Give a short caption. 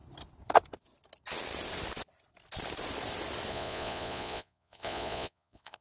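Metal hand tools clinking, knocking and scraping against engine parts, with scattered stops and starts.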